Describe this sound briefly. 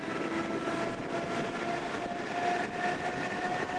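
ER2T electric train running on the rails with a steady rumble and wheel noise, and a whine from its traction motors and gearing that rises slowly in pitch as it gathers speed.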